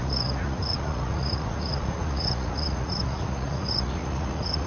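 Crickets chirping faintly: short high chirps, about two a second and somewhat irregular, over a low steady background noise.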